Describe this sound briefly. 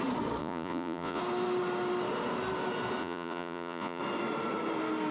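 Blendtec countertop blender running at high speed, churning a thick mix of vegetable pulp and raw eggs.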